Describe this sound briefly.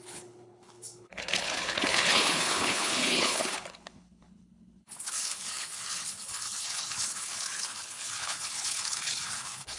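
Flexible rubber feed tubs and a scoop being handled, with a run of knocks and clatters.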